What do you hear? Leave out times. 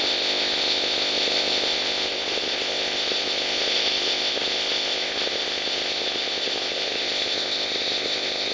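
Lego Technic four-legged walking robot running: a Power Functions 8293 motor driving its plastic gear train and leg linkages, giving a steady mechanical whirr of meshing gears.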